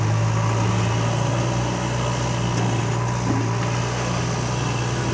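Heavy diesel engine running at a steady, unchanging pitch: a JCB backhoe loader pushing a truck stuck in mud with its front bucket.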